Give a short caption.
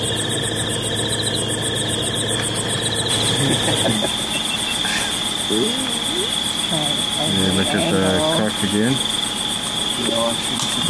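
Steady high chirring of night-time crickets.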